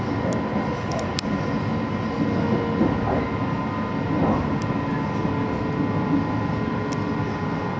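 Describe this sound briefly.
285-series Sunrise Express electric sleeper train running, heard from inside the carriage: a steady rumble of wheels on rail with a constant high hum.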